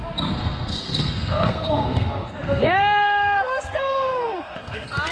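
A volleyball knocking on a hardwood gym floor and off players' hands, with players' voices, in a large echoing sports hall. About two and a half seconds in, a loud drawn-out shout lasts nearly a second.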